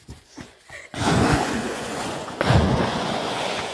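Wind buffeting the microphone as the camera is carried at a run through grass. It is a loud rushing noise that starts suddenly about a second in and surges again about halfway through.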